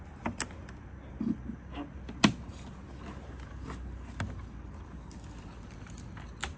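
Scattered sharp knocks and clicks on a canoe as it is paddled slowly, the loudest about two and a half seconds in, over a faint steady low hum.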